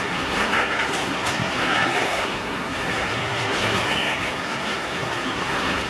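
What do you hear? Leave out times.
Freight train of tank wagons rolling past behind electric locomotives: steady rumble of wheels and clatter over rail joints, with thin wheel squeals.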